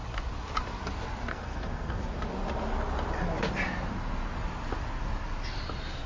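Rubber coolant hose being worked through the engine bay toward the firewall by hand, with a few light clicks and knocks, over a steady low rumble.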